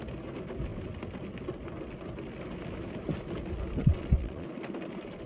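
Low car-cabin background noise: a steady hiss with small clicks and rustles from people moving in their seats, and two short low thumps a little past halfway.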